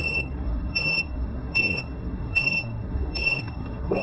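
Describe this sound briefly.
GEPRC Mark5 FPV quadcopter.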